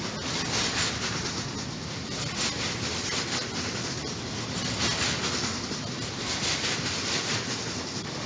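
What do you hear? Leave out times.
Intermodal freight train passing close by, its wagons' wheels clattering over the rail joints with a loud, steady rush.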